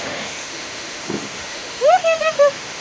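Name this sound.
animal call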